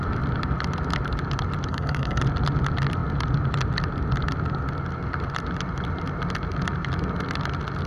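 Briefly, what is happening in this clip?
Motorcycle engine running steadily at cruising speed, with tyre hiss on a wet road and many sharp ticks of raindrops hitting the action camera.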